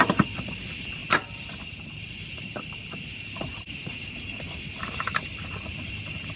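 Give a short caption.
Plastic power steering pump pulley being handled and pushed onto the pump hub by hand.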